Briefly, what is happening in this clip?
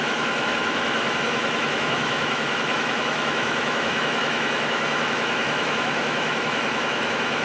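Fire engine running steadily to drive its water pump for a hose line: an even, unchanging engine drone.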